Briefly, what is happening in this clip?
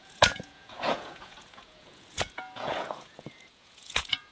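Cleaver chopping raw chicken into pieces on a wooden cutting board.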